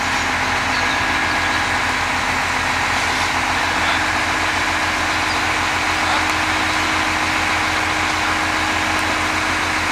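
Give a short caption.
Mobile crane's diesel engine running steadily under the load of a static caravan on its hook.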